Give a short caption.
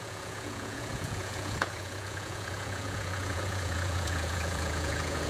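Toyota Land Cruiser 80 series engine running at low revs as the 4x4 crawls over a rough dirt track, slowly growing louder as it comes closer.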